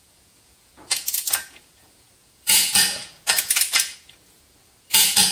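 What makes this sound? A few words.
torque wrench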